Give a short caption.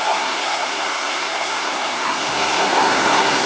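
Ocean surf breaking and washing up a sandy beach, a steady rushing noise, with faint voices of people on the beach.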